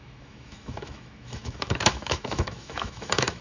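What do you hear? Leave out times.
Kraft paper takeaway bag rustling and crinkling as hands open it and take out the paper coffee cups.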